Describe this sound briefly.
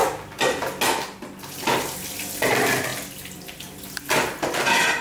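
Rice being rinsed in a stainless steel bowl at a kitchen sink: water sloshing and splashing several times, with clatters of the bowl, as the water is poured off through a colander.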